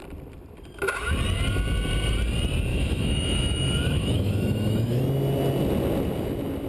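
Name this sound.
RC airplane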